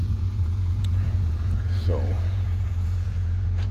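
A small engine idling steadily, a constant low hum that does not change pitch.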